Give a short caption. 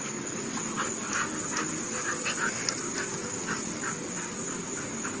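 Dogs at play: two Dalmatians chasing each other.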